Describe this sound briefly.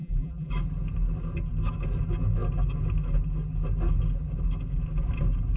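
Off-road vehicle's engine running at low speed with its tires crawling over loose rock, gravel crunching and clicking under the tread throughout, heard from outside beside the front wheel.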